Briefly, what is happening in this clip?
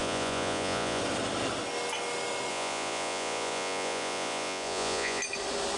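Steady hum of factory machinery, with a few sharp metallic clinks as steel tubes and fittings are handled.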